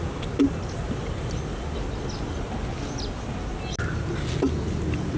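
Two short sharp clicks, about half a second in and about four and a half seconds in, over a steady low background hum.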